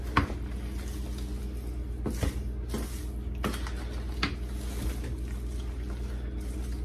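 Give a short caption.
Plastic zip-top bags of diced ham crinkling and rustling as the ham is shaken out into a large stainless steel pot of noodles, with scattered light clicks and knocks of hands and a wooden spoon against the pot. A steady low hum runs underneath.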